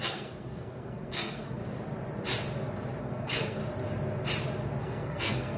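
Kapalbhati breathing: six sharp, forceful exhales through the nose, about one a second, each pushed out by a snap of the belly. This is the slow pace, with a pause after each stroke, that is advised for people with heart trouble or high blood pressure.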